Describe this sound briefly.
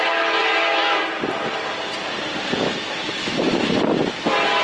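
A locomotive horn blows four blasts as the train approaches the crossing.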